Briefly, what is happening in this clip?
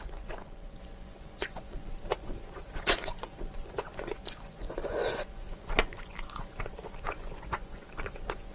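Close-miked chewing and slurping of malaxiangguo, spicy stir-fried Chinese glass noodles and seafood, with many small wet mouth clicks and smacks.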